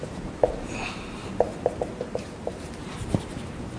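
Dry-erase marker writing on a whiteboard: short, faint squeaks and taps at an uneven pace as the letters are stroked out.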